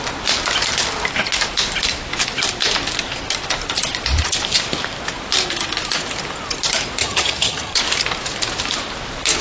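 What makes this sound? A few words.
wisteria pods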